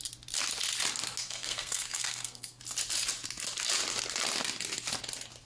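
Foil wrapper of a Panini NBA Hoops trading-card pack crinkling in the hands as it is torn open and the cards are slid out, in a run of crackly bursts that dies away about five and a half seconds in.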